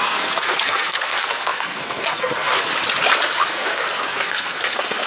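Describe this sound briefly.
Small waves lapping and trickling against the hull of an inflatable packraft, a steady watery splashing with scattered light ticks.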